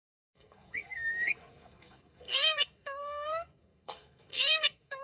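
Rose-ringed parakeet calling: a rising call, then two loud two-part calls, each a short note followed by a longer, steady held note.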